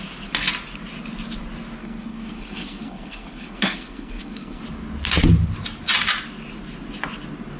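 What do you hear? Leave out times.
Braided rope rustling and rubbing as it is pulled through a metal carabiner and worked into a knot by hand, with a few short sharp clicks of handling scattered through it.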